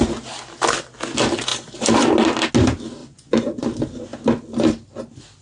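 Plastic and squishy fidget toys being rummaged through and handled, giving an irregular series of clicks, knocks and rustles.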